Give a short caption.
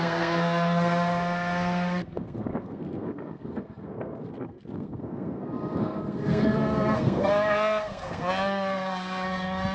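Volkswagen Polo 1600cc rally car engine at high revs, its note climbing and dropping sharply again and again with throttle and gear changes. The sound is edited from several clips that cut abruptly one to the next.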